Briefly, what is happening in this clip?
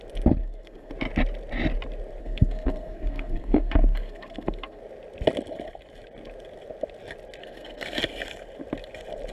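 Underwater water noise heard through a diving camera: a steady muffled rush of moving water with many scattered clicks and knocks.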